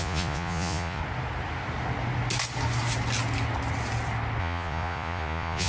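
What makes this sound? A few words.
BB gun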